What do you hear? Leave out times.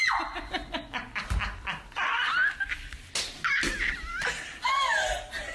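Women laughing hard.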